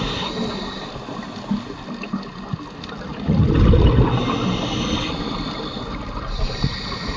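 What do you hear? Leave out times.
Scuba diver breathing through a regulator.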